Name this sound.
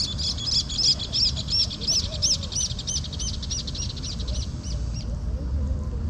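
bird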